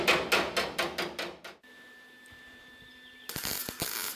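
Rapid hammer taps on a sheet-metal patch panel, about six a second, that stop nearly two seconds in. About three and a half seconds in comes a short crackling burst of MIG welding, lasting under a second: a quick stitch weld on the rust-repair patch.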